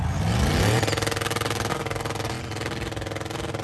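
Car engine revving up over about a second, then held steady at high revs while the rear tyres spin in a smoky burnout.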